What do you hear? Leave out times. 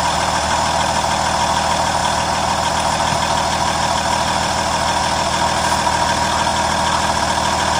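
Audi A4 B5 2.5 V6 TDI diesel engine idling steadily, heard close to the tailpipe.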